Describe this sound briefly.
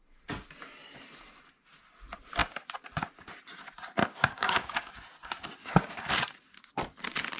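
Packaging being handled.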